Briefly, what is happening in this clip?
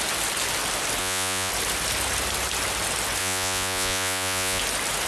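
Steady rain-like hiss with faint scattered ticks, unchanging throughout.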